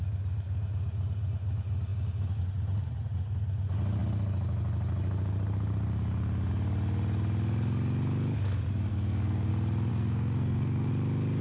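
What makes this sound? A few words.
motorcycle engine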